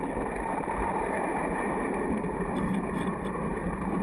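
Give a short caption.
Wheels of a large-scale garden-railway model passenger car rolling on the track, heard from inside the car.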